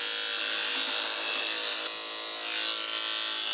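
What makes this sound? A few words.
hair clippers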